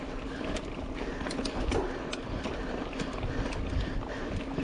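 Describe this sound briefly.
Mountain bike ridden fast on a dirt race trail: steady tyre and riding noise with frequent sharp clicks and rattles from the bike.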